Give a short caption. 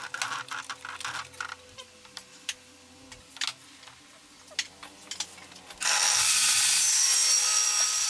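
Light knocks and clicks of a wooden board being handled on a table saw.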